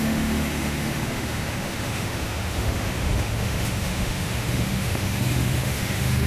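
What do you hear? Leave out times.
Steady rain falling on a wet street, with cars and motorbikes driving past, their tyres hissing through the water and engines rumbling.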